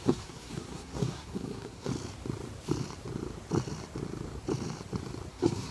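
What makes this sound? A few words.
cat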